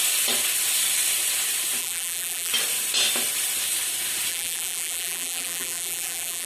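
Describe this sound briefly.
Chopped onion and garlic sizzling in hot oil in a kadhai, with a metal spoon scraping and tapping against the pan now and then as it is stirred.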